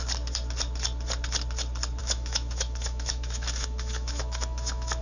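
Tarot cards being shuffled and handled: quick, even card clicks about four to five a second, over a steady low hum.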